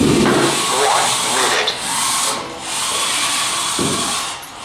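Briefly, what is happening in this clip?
Small electric drive motors of FTC competition robots whining as the robots drive across the field, with a gearbox whir under a steady hiss.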